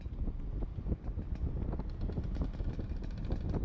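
Heavy wind buffeting on the microphone of a camera riding on a moving scooter, gusting unevenly, with the scooter's engine running underneath.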